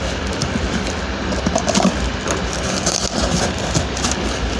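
A cardboard shipping box being cut open with scissors: scraping and snipping at the packing tape, with the cardboard rustling as it is handled. There are two louder rips, about one and a half seconds in and again about two and a half seconds in.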